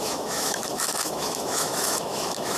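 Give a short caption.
A Scandi-ground knife blade shaving thin curls off a wooden stick while a feather stick is carved: a run of short scraping strokes with small clicks.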